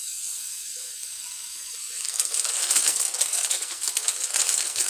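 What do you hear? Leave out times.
Hot chicken juice sizzling in a pot as fresh spinach leaves are dropped in and begin to wilt, with a plastic bag crinkling. The sizzle swells and eases several times.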